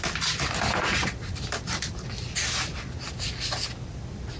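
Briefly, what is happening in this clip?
Pages of a softcover textbook being lifted and turned.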